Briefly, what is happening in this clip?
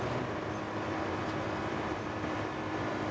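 Ginetta G56 GTA race car's 6.2-litre V8 accelerating hard from inside the cockpit.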